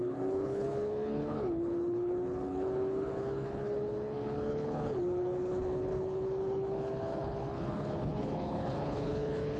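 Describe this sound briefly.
Porsche 911 flat-six engine running at steady, moderate revs.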